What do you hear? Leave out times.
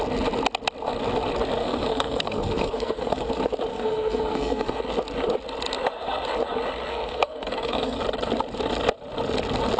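Steady wind rush and rattling from a bike-mounted camera while a mountain bike rides a rough dirt trail, with a few sharp knocks as the bike hits bumps.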